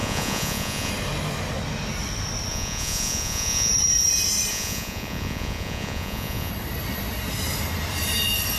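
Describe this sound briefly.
Double-stack intermodal freight train of container well cars rolling past at close range: a steady rumble of steel wheels on rail, with brief high-pitched wheel squeals now and then.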